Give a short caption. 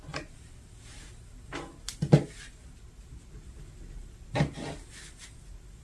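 Hands laying out and smoothing a polyester t-shirt on a flat board: fabric rubbing and rustling, broken by a few short thuds.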